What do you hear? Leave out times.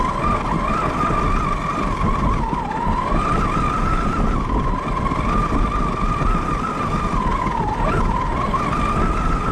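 Large RC car's motor whining, its pitch rising and falling as the throttle changes, over the noise of the tyres churning through snow.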